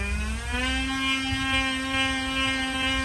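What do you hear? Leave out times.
Pink 15,000 RPM electric nail drill handpiece spinning up as its speed knob is turned.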